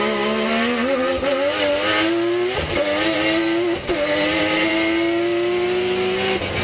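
Rally car engine heard from inside the cockpit, pulling hard with its note climbing. The note breaks sharply twice, about three and four seconds in, where it shifts up a gear. It eases off near the end.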